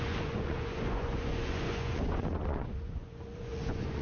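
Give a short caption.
Wind buffeting the microphone and water rushing and splashing along the hull of a Stabicraft 2050 Supercab aluminium boat running through rough, choppy water.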